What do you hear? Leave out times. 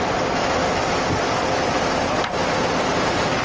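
1976 Silverline motorboat underway: a steady rush of water and wind with the engine humming faintly beneath.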